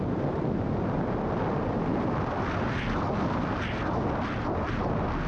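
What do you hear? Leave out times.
Loud, steady wind rushing over the microphone of a hang glider in flight.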